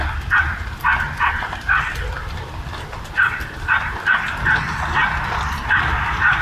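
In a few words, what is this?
dog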